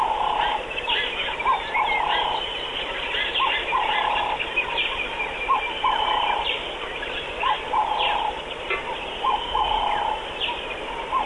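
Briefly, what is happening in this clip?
Bush wildlife calling.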